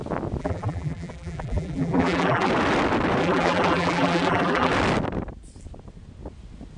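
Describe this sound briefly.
Wind buffeting the camera microphone.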